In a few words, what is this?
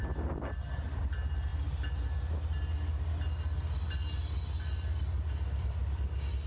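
train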